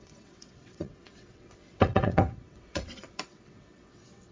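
Wooden knocks and clatter as a wooden rolling pin is put down on a countertop. There is a loud cluster of knocks about two seconds in, with lighter taps and clicks before and after.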